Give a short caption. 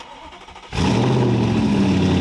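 Stage 2 tuned Audi RS6 twin-turbo V8 heard from inside the cabin, accelerating hard with its pitch climbing and dropping at each gear change. After a brief break, the engine comes in with a burst of revs that falls away into a steady idle.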